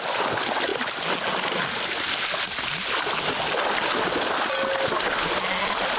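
Sheep plunging and wading through water in a narrow concrete channel as they are washed, with steady splashing and sloshing of churned water.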